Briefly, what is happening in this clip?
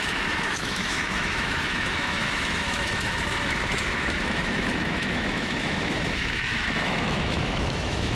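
MetroboardX electric skateboard rolling over a gravel trail: air-filled tyres rumbling and crunching on the gravel.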